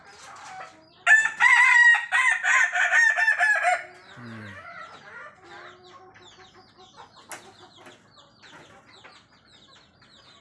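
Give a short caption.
Roosters crowing.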